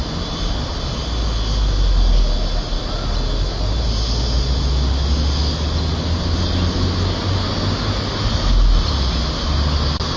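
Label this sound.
insects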